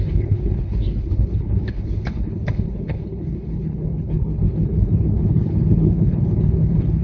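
Steady low rumble of a car's engine and tyres on asphalt, heard from inside the cabin while driving, with a few short sharp clicks about one and a half to three seconds in.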